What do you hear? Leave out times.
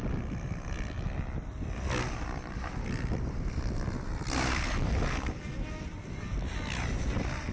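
Goblin 700 electric RC helicopter spooling up.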